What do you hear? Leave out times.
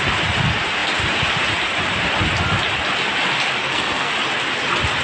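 Heavy rain falling steadily, a constant hiss. A few short low rumbles of strong wind gust against the microphone.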